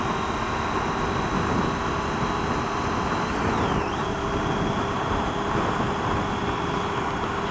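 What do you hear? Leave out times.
Triumph Tiger 800 XRt's three-cylinder engine slows and pauses.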